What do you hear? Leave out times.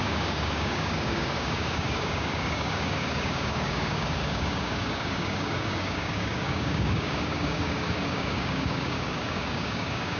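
Mercedes Citaro city buses and street traffic driving past, engines running with tyre noise.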